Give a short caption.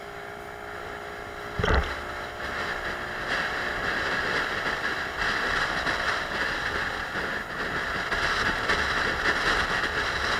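Suzuki Let's 4 50cc scooter's single-cylinder four-stroke engine pulling away and running along at speed, its pitch shifting with the throttle, over wind and road noise.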